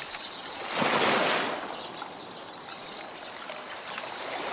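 Outdoor nature ambience: a steady high-pitched hiss with two swells of rushing wind, about four seconds apart, and a few faint bird chirps.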